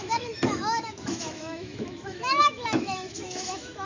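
Young children's voices at play: high-pitched wordless calls and squeals in short bursts, the loudest about two and a half seconds in.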